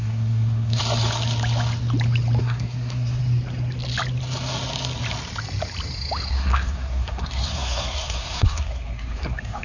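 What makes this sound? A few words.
engine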